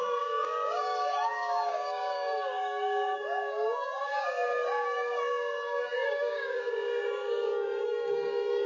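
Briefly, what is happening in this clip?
A group of people chanting a long held 'om' together, several voices each sustaining its own note so that they sound as one chord.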